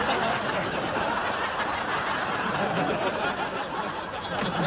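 Sitcom studio audience laughing, one long laugh.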